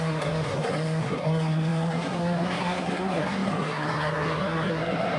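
Engines of old saloon and estate banger-racing cars running hard round an oval track: a loud, steady drone that wavers slightly in pitch as the cars lap.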